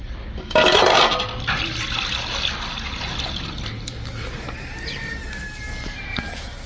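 Water poured from a plastic jug into a metal pot, with a louder splash about half a second in and a softer trickle after.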